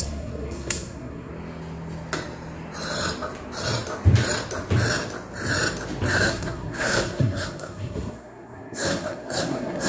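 Tailor's shears cutting through layered fabric in runs of even snips, about two a second, with the cloth rustling as it is handled.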